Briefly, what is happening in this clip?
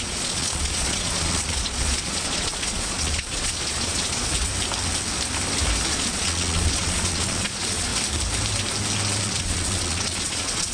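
Steady rain falling on grass, leaves and pavement, a dense even hiss with an uneven low rumble underneath.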